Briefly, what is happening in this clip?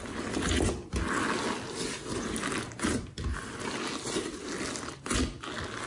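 Hands squeezing, folding and kneading thick slime mixed with sequins and glitter in a glass dish, making irregular crackles and clicks as it stretches and presses.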